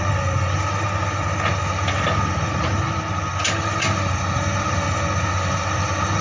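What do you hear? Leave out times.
Komatsu PC200 hydraulic excavator's diesel engine running steadily as it digs and loads earth, with occasional sharp knocks of the bucket.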